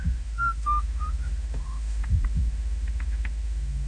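A person whistling a short run of quick notes that step downward in pitch, ending about two seconds in, over a steady low hum.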